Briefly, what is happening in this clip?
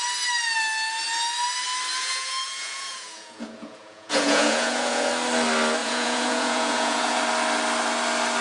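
A trim router cutting into plywood, its high whine wavering in pitch as the bit takes load.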